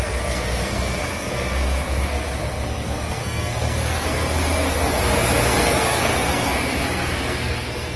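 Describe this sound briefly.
Diesel railcar running through the station, its engine droning steadily and its wheels rolling on the rails.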